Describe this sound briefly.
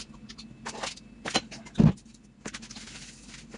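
Kitchen clatter of utensils, pots and dishes being handled.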